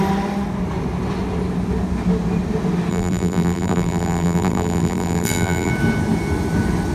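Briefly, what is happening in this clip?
Electric streetcar running on its track.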